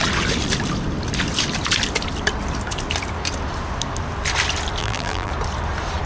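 Hands and a plastic bowl being rinsed in a shallow creek: water splashing and trickling in many short splashes, over a steady low rumble.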